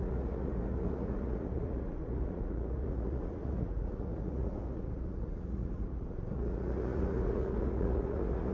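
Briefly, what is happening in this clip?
A motor vehicle's engine running steadily while riding along a street, with road and wind noise.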